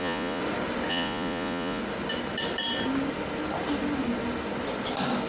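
Small metal pottery tools clinking as they are handled, picked from a tool pot and set down on the wheel's bat: a few light clinks with a brief ringing tone, then one sharper knock about four and a half seconds in. A steady hiss underlies it.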